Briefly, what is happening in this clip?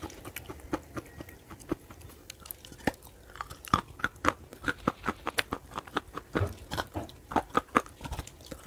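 Close-miked chewing and crunching of dry multani mitti (Fuller's earth) clay: many small, irregular crunches in quick succession.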